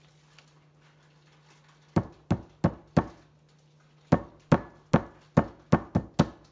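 A cardboard tube of refrigerated biscuit dough rapped against a countertop to split its seam: eleven sharp knocks in two runs, four and then seven. It opens without a loud pop.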